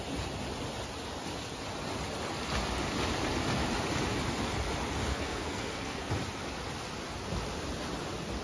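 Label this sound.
churning water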